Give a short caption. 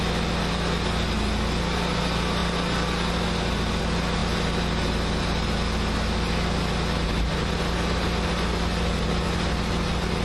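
Gas engine of a hot-water pressure washer running steadily at a constant speed, with the hiss of high-pressure water spray.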